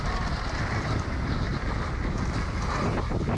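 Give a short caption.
Wind rushing over a helmet-mounted camera's microphone as a downhill mountain bike descends fast, with its tyres rolling over a dirt trail. The noise is steady and heavy in the low end.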